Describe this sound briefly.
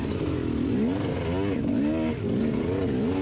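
KTM two-stroke enduro motorcycle engine revving up and down constantly under the rider's throttle as it picks through the trail.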